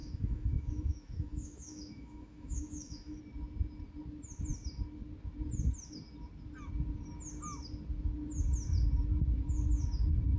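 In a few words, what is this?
songbird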